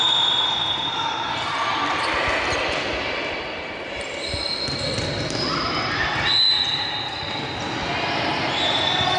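A basketball bouncing on the court floor among players' and spectators' voices calling out, all echoing in a large sports hall, with a sharp high-pitched sound about two-thirds of the way through.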